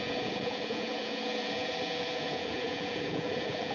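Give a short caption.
Electric thrusters of an underwater ROV running, heard through the water as a steady whir with a constant hum, rising and falling a little in loudness as the vehicle manoeuvres.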